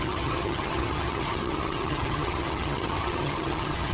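A steady mechanical hum with a low rumble and a faint constant tone, the kind of noise a room fan makes.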